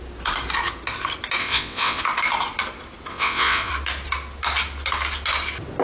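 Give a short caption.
A metal spoon scraping and clicking inside a stainless steel mixer-grinder jar as ground paste is scooped out, in a quick run of short scrapes and taps.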